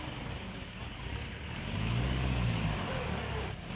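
Farm tractor engine idling steadily, a low rumble that swells briefly about halfway through.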